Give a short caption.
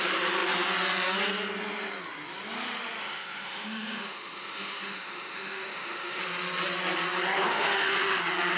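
A small quadcopter's motors and propellers whirring as it hovers low, the pitch wobbling up and down constantly as the throttle is corrected.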